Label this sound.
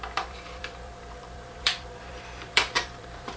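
plastic snap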